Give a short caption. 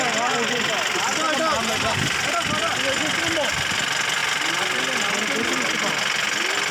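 Several people talking over one another, with a steady rushing noise underneath.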